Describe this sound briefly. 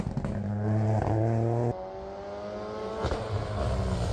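Rally cars on a special stage, one after another, engines revving hard. The engine note climbs and breaks again and again as the cars shift up through the gears.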